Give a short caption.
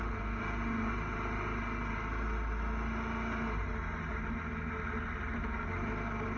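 Motorcycle engine running at cruising speed on the road, heard from the bike itself, with wind and road rush over it; the engine note holds steady and shifts a few times as the throttle changes.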